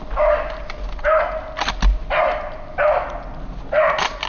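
A beagle baying on a rabbit's trail: about five loud, wavering cries, roughly one a second.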